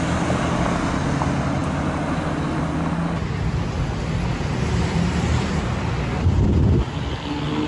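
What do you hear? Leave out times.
Road traffic on a busy city street: cars, vans and motorbikes running past in a steady rumble.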